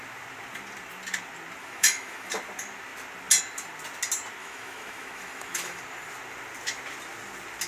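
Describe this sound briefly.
Sharp metallic clicks and clinks, about a dozen scattered through, as nuts and the rod are fitted and tightened on an iron sewing-machine stand.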